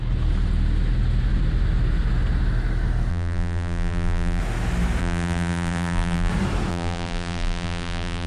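Road vehicle noise: a low steady rumble that starts abruptly, with a tyre-and-engine hiss that swells about five and a half seconds in and then fades as a car goes by.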